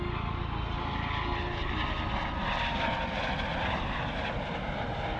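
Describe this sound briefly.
US Coast Guard MH-65 Dolphin helicopter passing overhead.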